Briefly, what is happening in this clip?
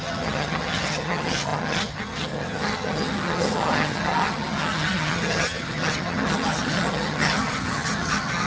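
Several motocross dirt bikes racing on a dirt track, their engines revving up and down over and over as they go over the jumps and pass by, one pass overlapping the next.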